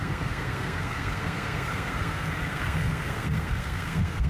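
Steady low rumble and tyre noise of a moving car, heard from inside the cabin. A few short gusts of wind buffet the microphone between about three and four seconds in.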